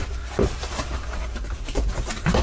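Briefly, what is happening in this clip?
Packing tape ripped off a cardboard box and the box flaps pulled open: a few sharp rips and cardboard knocks among rustling of the cardboard.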